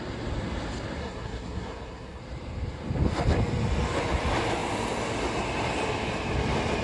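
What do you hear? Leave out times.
A Hankyu 7000-series electric train's departure sound played backwards: wheel-on-rail noise and running-gear sound over a steady low hum.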